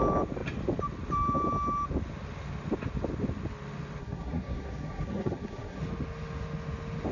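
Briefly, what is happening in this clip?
JCB 260 skid steer loader's diesel engine running under load as its defacer attachment works into a silage face.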